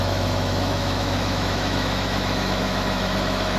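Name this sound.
tractor engine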